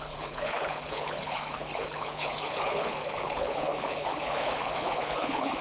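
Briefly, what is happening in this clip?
African elephants drinking at a waterhole: water splashing and trickling as trunks squirt it into their mouths, in uneven swells.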